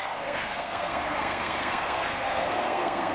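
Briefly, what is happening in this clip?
F-4 Phantom's twin J79 turbojets at takeoff power, a loud, steady rushing jet noise as the fighter lifts off and climbs away.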